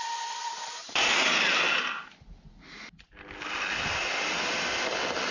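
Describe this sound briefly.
Festool plunge-cut circular saw running along its guide rail, cutting through an oak purlin.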